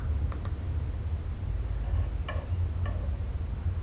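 Steady low hum with a few faint clicks and light taps from handling the handheld gas detector.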